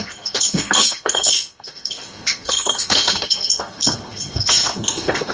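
Irregular clinking and clattering of small hard objects, like dishes and loose items rattling as they are shaken by an earthquake, with a few sharper clinks standing out.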